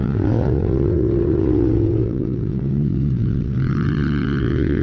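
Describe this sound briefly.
Pit bike engine racing on a dirt motocross track, heard from on the bike: the revs climb and fall again and again as the throttle is worked through straights, jumps and corners.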